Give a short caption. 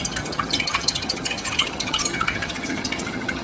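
Cooking oil pouring from a plastic bottle in a thin stream into a non-stick kadai.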